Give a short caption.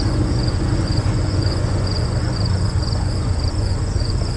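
Outdoor insect chorus.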